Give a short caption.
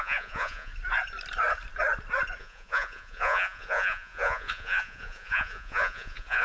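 A pack of hunting dogs, spaniels among them, barking nonstop in rapid, overlapping barks as they hold a wild boar at bay.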